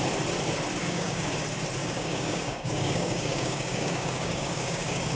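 A machine running loudly with a dense, steady mechanical whirr, with a short break about two and a half seconds in; it starts and cuts off abruptly.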